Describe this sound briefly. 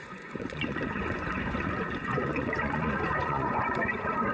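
Scuba breathing heard through an underwater camera.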